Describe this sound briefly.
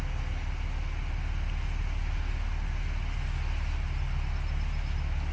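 Deep, steady engine rumble from a large passing ro-ro cargo ship, slowly growing louder as its funnel and stern come level.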